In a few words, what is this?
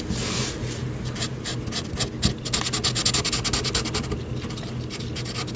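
marker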